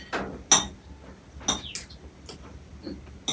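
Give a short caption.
Forks clinking and scraping against plates and a large metal pan as two people eat.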